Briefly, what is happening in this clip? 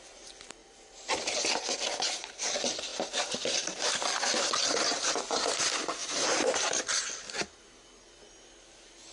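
Laundry being pushed into a front-loading washing machine.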